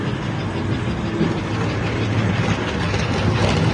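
American Flyer S gauge model train running on its track: a steady electric motor hum with wheels rattling and clicking over the rails, getting louder near the end as the passenger cars pass close by.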